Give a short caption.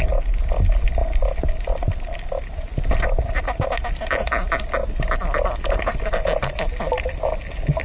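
Muffled underwater sound picked up through a camera housing: a steady low rumble of water movement with many scattered sharp clicks.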